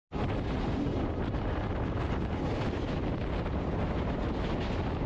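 Wind buffeting the microphone over the steady running noise of a moving train, loud and even, after a split second of silence near the start.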